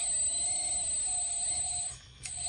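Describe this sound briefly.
A 1/14 scale hydraulic RC excavator working: a steady high electric whine from its pump and motors, with pitches that waver up and down as the boom and bucket move. The sound breaks off briefly several times.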